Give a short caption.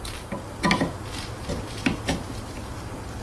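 Scattered light clicks and taps as a Bosch H309 rear wiper blade is handled and angled against the wiper arm to fit it.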